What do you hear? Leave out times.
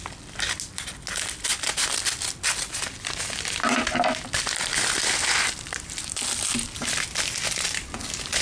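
Plastic packaging crinkling as hands handle a poly mailer bag and unwrap bubble wrap from a pen: continuous rustling and crackling with many small sharp crackles.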